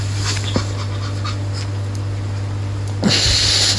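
Puppy tussling with a plush toy on a tile floor: a few faint clicks over a steady low hum, then about three seconds in, a second-long burst of rustling with a soft thump.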